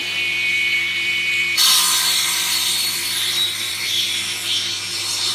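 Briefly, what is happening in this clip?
Prima 2500 sliding panel saw running idle with a steady whine.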